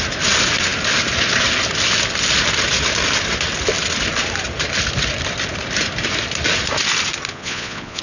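Aluminium foil crinkling and rustling as it is pressed and crimped down over the rim of a paella pan, with many sharp little crackles; the rustling thins out near the end.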